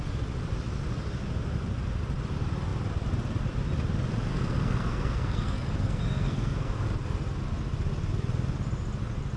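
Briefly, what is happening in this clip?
Motorcycle riding through city traffic: a steady low rumble of the bike's engine and road noise, with other vehicles around it.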